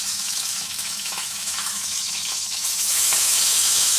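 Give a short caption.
Beef entrecote (ribeye) steak sizzling in hot oil in a stainless steel frying pan.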